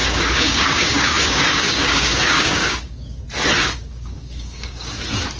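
Block rasping back and forth over fresh cement render on a column, a dense gritty scraping that smooths and shapes the wet coat. It stops briefly about two and a half seconds in, gives one more short stroke, then goes quieter.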